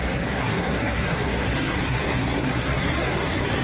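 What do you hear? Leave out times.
A boat's engine running steadily, a low, even drone with a hiss of wind and water over it.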